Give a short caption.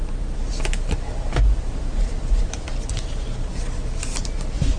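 Football trading cards being handled on a table.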